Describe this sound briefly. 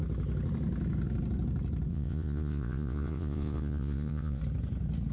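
Can-Am Outlander 1000 XMR ATV's V-twin engine running loud and steady at a fairly constant pitch.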